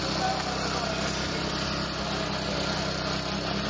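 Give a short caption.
A small engine running steadily at an even speed, with the voices of a crowd of workers mixed in.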